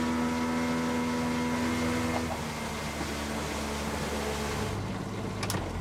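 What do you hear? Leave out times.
Motorboat engine running the boat across the lake.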